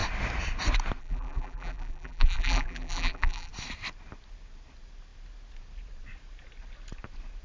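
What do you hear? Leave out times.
Sea kayak paddle strokes on calm water: the blades dipping and dripping with light, steady water sounds.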